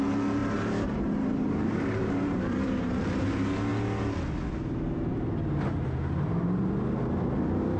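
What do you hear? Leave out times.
A Stadium Super Truck's V8 engine at racing speed, its revs rising and falling again and again as it accelerates and lifts for corners.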